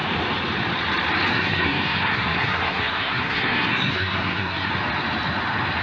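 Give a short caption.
Scania R580 tractor unit's 16-litre V8 diesel engine running as the truck pulls away, loud and steady up close.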